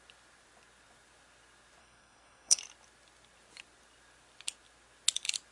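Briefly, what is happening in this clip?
Beyblade Burst top's parts clicking as they are fitted and locked together.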